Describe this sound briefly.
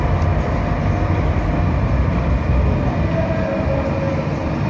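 Steady street traffic.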